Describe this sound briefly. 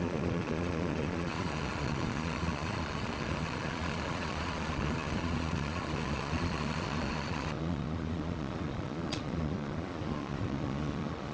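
Steady low rumble of heavy ground equipment engines running.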